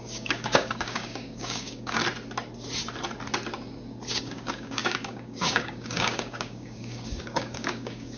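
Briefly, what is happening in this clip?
Pokémon trading cards being flipped through by hand: irregular soft clicks, taps and rustles of card stock as cards are slid off the stack one after another, over a faint steady hum.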